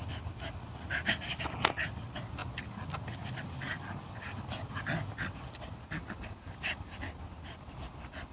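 A dog panting, with short rustles in the grass as it rolls on its back and moves about.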